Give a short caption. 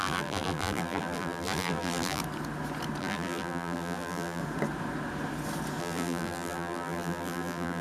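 Paper being handled and moved about on a cutting mat.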